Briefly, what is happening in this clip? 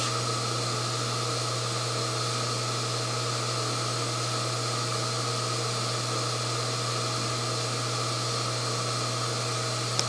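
Steady low electrical hum with fan-like noise from the running induction melting system and its power supply.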